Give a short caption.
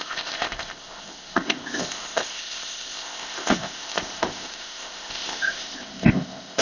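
Burger patties sizzling on a Weber grill.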